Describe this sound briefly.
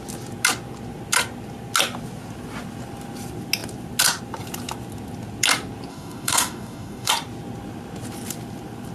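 Slime being poked, pressed and stretched by hand: a long run of sharp pops and clicks as fingers push into a clear glittery slime.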